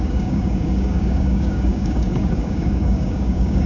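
Steady low rumble inside a passenger airplane's cabin as it rolls onto the runway for takeoff.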